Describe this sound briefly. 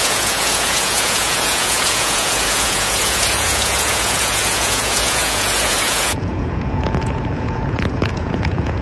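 Heavy rain as a steady, even hiss.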